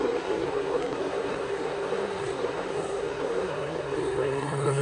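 Precision Matthews PM-727 benchtop milling machine running a roughing end mill through a channel in the workpiece under hand feed. A steady hum with a high whine that dips briefly several times, and a lower steady tone joining past the middle.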